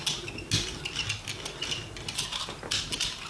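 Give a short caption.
A brayer rolling back and forth through wet acrylic paint on a gel printing plate, spreading the drops into a thin layer, with irregular clicks and ticks as it goes.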